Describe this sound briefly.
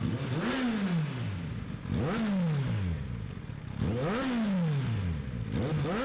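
Kawasaki Z900's inline-four engine breathing through a Cobra Sport tri-oval carbon fibre silencer.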